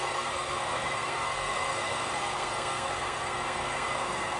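Heat gun set on low, blowing a steady hiss of hot air onto a circuit board to melt the solder under surface-mount transistors so they can be lifted off.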